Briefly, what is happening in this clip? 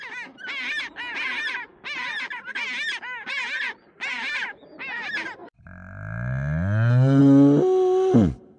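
Animal calls edited back to back.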